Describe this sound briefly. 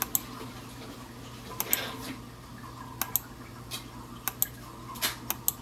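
Irregular sharp clicks of a computer mouse, about fifteen of them and some in quick pairs, over a steady low electrical hum.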